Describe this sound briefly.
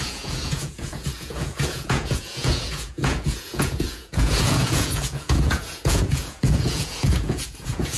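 Hands punching and pressing down a large mass of risen bread dough on a wooden table: irregular soft slaps and thumps.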